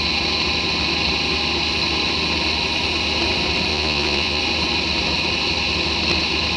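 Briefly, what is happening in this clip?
Motorcycle engine running on the road.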